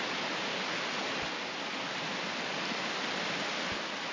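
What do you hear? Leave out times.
Uracher Wasserfall in high flow: a steady, unbroken rush of falling and running water.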